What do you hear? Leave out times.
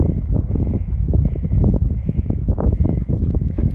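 Strong gusty wind buffeting the microphone: an uneven low rumble broken by many short knocks and pops.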